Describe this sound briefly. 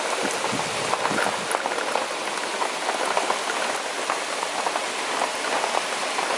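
Heavy thunderstorm downpour, rain falling steadily on trees, roofs and ground as a dense even hiss made of countless separate drop hits.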